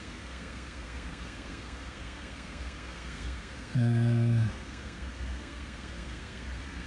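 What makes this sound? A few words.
room tone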